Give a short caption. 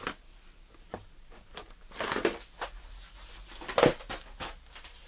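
Scattered light clicks, taps and brief paper rustles of craft supplies being handled and moved about on a desk, with a faint low hum underneath.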